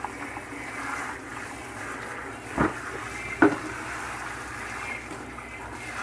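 Kitchen tap running into a stainless steel sink while a frying pan is washed, with two sharp knocks about two and a half and three and a half seconds in. The water stops just before the end.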